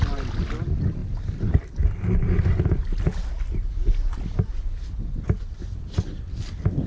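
Terriers scrabbling and digging at a rat hole in loose earth, with a spade scraping and chopping into the soil, many short scrapes and knocks. A dog whines briefly near the start. Wind and handling rumble on the microphone lie underneath.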